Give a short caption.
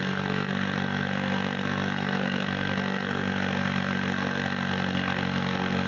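Pulling garden tractor's engine running at steady high revs under load as it drags a weight-transfer sled down the track, growing steadily louder as it comes closer.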